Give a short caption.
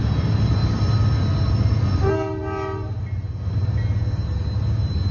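Approaching diesel freight locomotives led by a Kansas City Southern unit, a steady low rumble that grows as the train nears.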